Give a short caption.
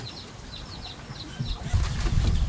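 Birds chirping.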